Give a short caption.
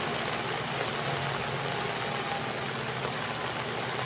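Cars driving slowly through deep floodwater: engines running low with water swishing and spraying around the wheels, over a steady hiss of rain and running water.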